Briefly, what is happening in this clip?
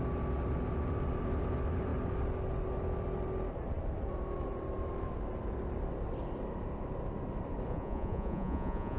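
Kart engine running hard around the track, its pitch rising and falling with the throttle through the corners, over a steady loud low rumble.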